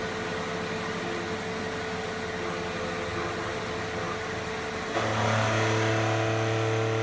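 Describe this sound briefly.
CNC milling machine finish-cutting a camshaft's lobes on a 4th-axis rotary: a steady spindle whine over the noise of the cutter and flood coolant spraying the part.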